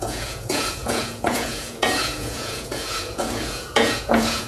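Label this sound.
spatula stirring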